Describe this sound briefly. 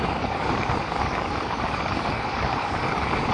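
Steady vehicle engine and road noise while travelling.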